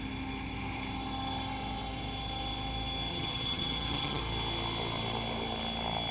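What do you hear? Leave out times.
Radio-controlled helicopter flying low and hovering.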